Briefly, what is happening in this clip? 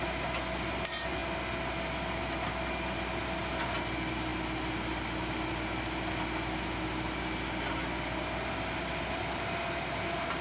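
Diesel engine of a Hyundai H940 backhoe loader running steadily under load while its bucket digs a trench, with two brief knocks.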